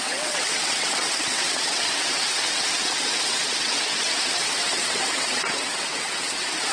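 Shallow stream running and trickling over rocks, a steady rush of water, with a single sharp click about five and a half seconds in.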